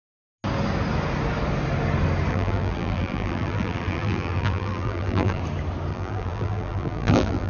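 A motor vehicle running, with a steady low rumble of engine and road noise that cuts in abruptly about half a second in. A few sharp knocks come near the end.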